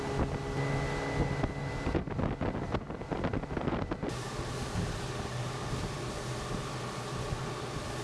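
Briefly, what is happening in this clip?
Motorboat engine running steadily under way, a constant low hum, with wind noise on the microphone.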